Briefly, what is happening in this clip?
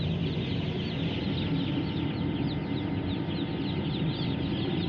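A large flock of chicks peeping continuously in a dense chorus, over a steady low mechanical hum from the diesel brooder heater running.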